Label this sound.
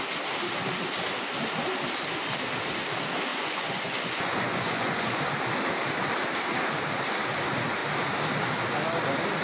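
background noise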